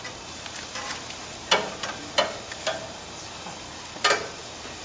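Fish burger patties sizzling on a barbecue grill, with a metal spatula scraping and clacking against the grill grates in four sharp strokes, the first about one and a half seconds in and the last about a second before the end.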